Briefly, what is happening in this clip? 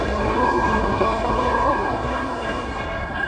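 CAF light rail train rolling through a grade crossing, its wheels running on the rails, while the crossing bells ring in steady tones.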